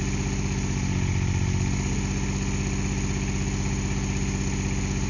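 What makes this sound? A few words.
crane engine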